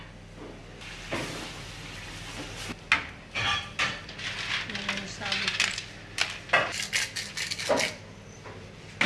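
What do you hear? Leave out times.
Aluminium pans and shellfish clattering on a gas stove: clams and mussels rattling in the pans, with irregular sharp knocks of metal on metal.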